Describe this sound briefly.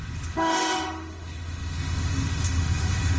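Union Pacific diesel freight locomotive's air horn sounding three blasts, long, short, long, as the train approaches and passes. Under it runs the steady low rumble of the locomotive's engine and the rolling wheels of the covered hopper cars.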